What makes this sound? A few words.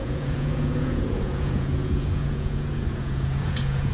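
door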